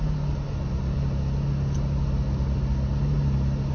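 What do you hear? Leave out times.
Jeep Wrangler's engine and redone exhaust running while driving, the engine pitch rising and falling with the throttle over a steady low rumble.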